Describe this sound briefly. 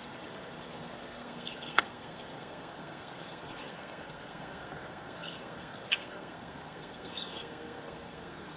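Woodland songbirds singing.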